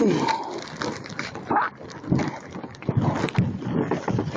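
Footsteps crunching on hard-frozen snow, an uneven run of short crackles, with a brief falling squeak near the start.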